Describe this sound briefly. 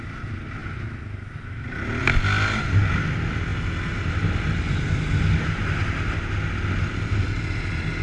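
Polaris Sportsman 500 H.O. ATV's single-cylinder four-stroke engine running as it is ridden.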